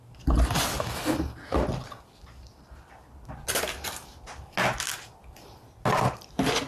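Cardboard packaging and a paper leaflet handled around a cast iron grill pan: several short rustling, scraping bursts, with a dull thunk about one and a half seconds in.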